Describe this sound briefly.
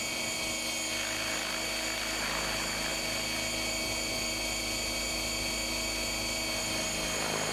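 A stretched Trex600 electric RC helicopter with 690 mm blades, heard from directly beneath: a steady high motor and gear whine over the rotor's hum.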